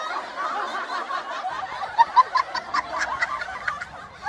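A crowd of passengers laughing and chattering together, with short bursts of laughter standing out near the end.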